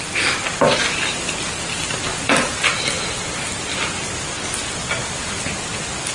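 Eating by hand: fingers tearing banku and scooping pepper sauce on a plate, with soft chewing and mouth sounds and two sharp clicks about a second and a half apart.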